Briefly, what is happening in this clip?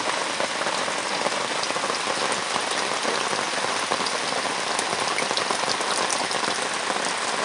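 Steady rain falling on leaves and foliage, with drops splashing into a pan of water.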